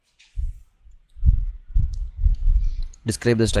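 Scattered low muffled thumps and a few sharp clicks, then a voice starts speaking near the end.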